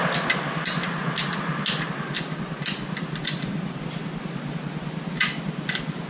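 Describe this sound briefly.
Chainsaw on/off switch in its plastic handle housing being clicked back and forth while tested for continuity.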